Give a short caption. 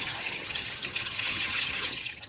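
Water pouring from a bathtub spout through a pressure-balancing tub/shower valve, a steady rush that drops off briefly a few times. No water-hammer knocking is heard: the banging has been cured by replacing the failed pressure-balancing cartridge.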